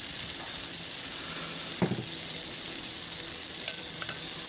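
Freshly added oil sizzling in a wok heating over a propane burner, a steady hiss, with one sharp knock about two seconds in and a few light clicks near the end.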